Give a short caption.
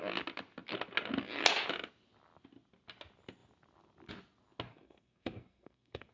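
Plastic bento lunch boxes in paper sleeves being handled.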